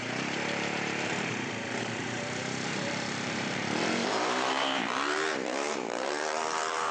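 Modified belt-drive automatic scooter drag bike's engine held high on the start line. About four seconds in it launches: the note climbs steeply, dips and climbs again several times as it accelerates away down the strip.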